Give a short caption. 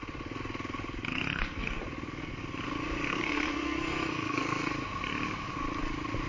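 Yamaha dirt bike engine running under way on a trail, its revs rising and falling with the throttle.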